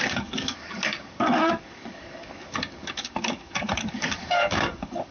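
Short, irregular clicks and scrapes of plastic and circuit board as a radio-cassette player's main circuit board is shifted into place in its plastic chassis.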